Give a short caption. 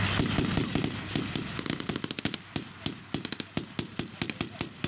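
Rifles firing blanks in an irregular firefight.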